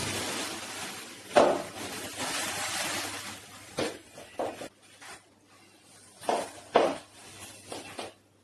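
Leather and clothing rustling and rubbing as black over-the-knee leather boots are pulled on and tugged into place. Scattered sharp knocks of the boots' stiletto heels on a wooden floor come through it.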